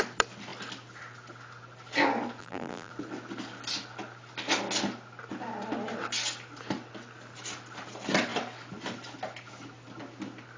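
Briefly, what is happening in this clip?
A Yorkie puppy playing inside a cardboard box house: irregular knocks, scratches and scuffles against the cardboard, mixed with small puppy noises.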